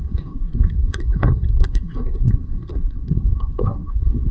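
Low rumble of wind and water around a small fishing boat, with a faint steady hum under it, and scattered sharp clicks and taps as a crappie is handled by hand to work the hook free.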